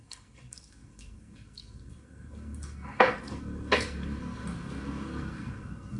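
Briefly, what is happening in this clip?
Metal spoon clinking against glass dishes as sinigang broth is spooned onto rice, with soft liquid dribbles.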